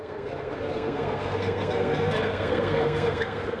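A small three-wheeled cargo vehicle's motor running as it drives up a road. The sound grows louder as it approaches and carries a steady whine.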